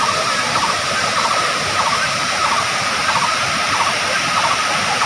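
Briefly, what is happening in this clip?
Rushing water from small waterfall cascades spilling over travertine ledges into pools.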